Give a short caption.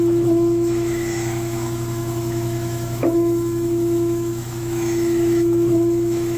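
Surface grinder wheel grinding a cast iron prism under flood coolant, on a pass taking a couple of thousandths, with the spindle humming steadily.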